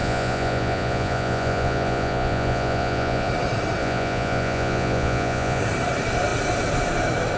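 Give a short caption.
Jet aircraft engines running on the tarmac: a steady high whine over a low rumble, unchanging throughout.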